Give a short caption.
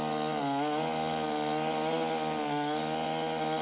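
Chainsaw running while cutting tree limbs, its engine note wavering with the load.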